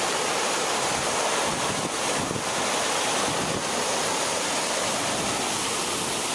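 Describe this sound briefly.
Rough surf surging and breaking against a rocky sea cliff: a continuous wash of churning whitewater, with wind buffeting the microphone.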